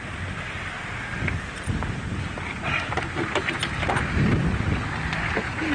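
Wind rumble on the microphone, with a sharp click just as a car door handle is pulled, then scattered light clicks and knocks.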